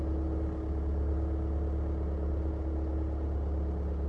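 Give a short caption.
Engine running steadily at a constant speed.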